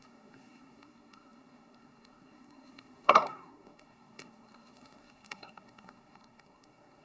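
Spatula stirring lime curd in a saucepan, with soft scraping and a faint steady hum underneath. About three seconds in comes one sharp clink against the pot that rings briefly, followed by a few small clicks.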